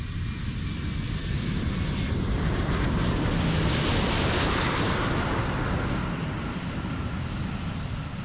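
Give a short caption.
Large jet aircraft's engines on a runway.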